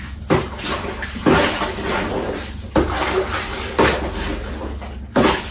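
O-Cedar spin mop bucket being worked by its foot pedal to wring the mop: five presses about a second apart, each a sharp clack trailing off into about a second of swishing as the wringer basket spins water out of the mop head.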